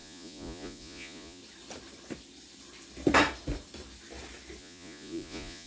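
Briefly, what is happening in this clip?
Scattered light clicks and knocks of hard objects being handled.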